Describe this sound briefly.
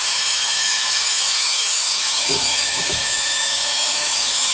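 A few quiet handling clicks.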